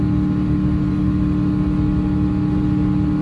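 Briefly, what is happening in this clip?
Steady cabin drone inside an Airbus A350-900 climbing out after takeoff: the Rolls-Royce Trent XWB engines and rushing airflow make an even, unchanging roar with a couple of steady low hum tones running through it.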